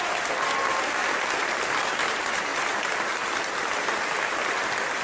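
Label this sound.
audience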